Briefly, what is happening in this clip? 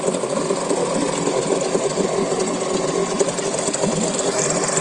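Mariner 4 two-stroke outboard motor idling with a fast, uneven, rattly beat, its revs settling down in the first moment.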